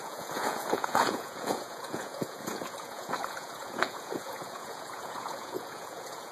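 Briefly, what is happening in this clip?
Shallow rocky creek trickling and gurgling over stones, a steady even rush of water with a scattering of small splashes and light clicks.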